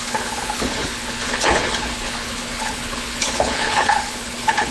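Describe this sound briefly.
Frozen broccoli sizzling in hot olive oil in a frying pan while a plastic slotted spatula stirs and flips it.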